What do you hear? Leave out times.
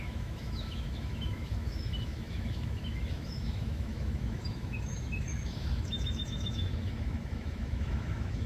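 Outdoor ambience: scattered short songbird chirps and calls.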